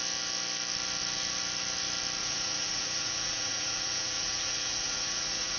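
Steady electrical mains hum with a faint high hiss, unchanging throughout.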